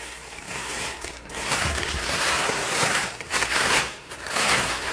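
Clear plastic bag crinkling and rustling in several surges as it is pulled off a boxed machine.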